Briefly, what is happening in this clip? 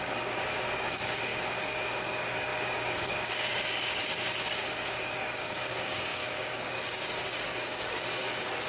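Dyson Ball Multifloor upright vacuum switching on.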